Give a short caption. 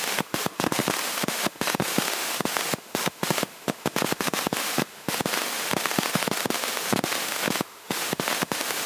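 Dense crackling and popping noise throughout, broken by frequent brief dropouts, masking whatever else is there.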